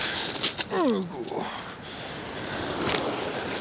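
Surf breaking and washing on a pebble beach, a steady rush, with a short falling voice-like sound about a second in and a couple of sharp clicks.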